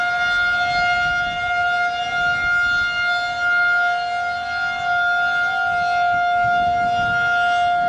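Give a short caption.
Federal Signal 2001-SRN rotating electromechanical warning siren sounding its steady 'alert' signal: one loud, unwavering pitch, swelling and fading slightly as the horn turns.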